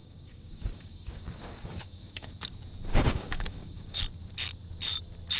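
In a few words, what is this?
ratchet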